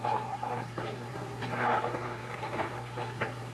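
Paper rustling with small knocks and clicks as a man settles into a desk chair and shuffles papers on the desk. A steady low hum runs underneath.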